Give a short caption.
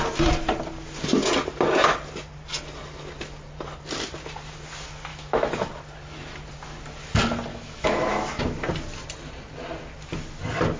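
Irregular knocks, clatter and scraping of a desktop PC case being handled and turned around on a desk.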